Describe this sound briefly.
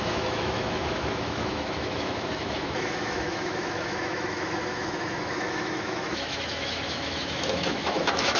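A fishing boat's engine and deck machinery running with a steady low hum, its tone shifting abruptly a few times.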